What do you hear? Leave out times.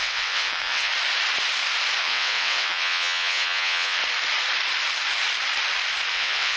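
Large audience applauding to greet a speaker who has just been introduced, heard on an old 1933 radio broadcast recording.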